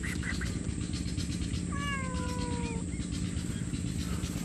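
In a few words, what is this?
cat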